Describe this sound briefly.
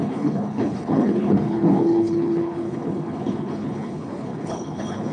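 Keikyu train running on the rails.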